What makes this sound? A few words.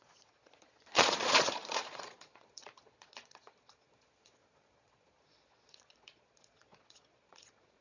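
paper bag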